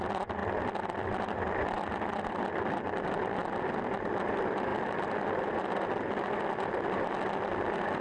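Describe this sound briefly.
Longboard's urethane wheels rolling fast over rough asphalt, a loud, steady roar heard right at the wheel.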